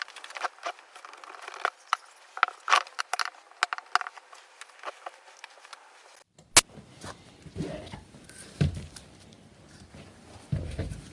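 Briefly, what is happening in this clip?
Old upholstery tacks being prised out of a wooden chair frame with a flat-bladed tool: irregular metal clicks and short scrapes.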